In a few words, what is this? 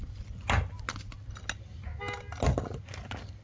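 blows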